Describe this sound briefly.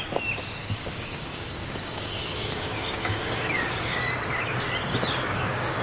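Several birds singing, short chirps over a steady background haze.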